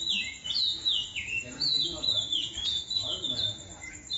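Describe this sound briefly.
Bird chirps.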